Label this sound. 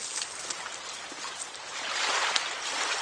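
river water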